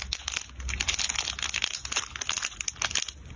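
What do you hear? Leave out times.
Close-up handling of small paper items and plastic packaging. Paper stickers rustle and tick against a clear plastic case.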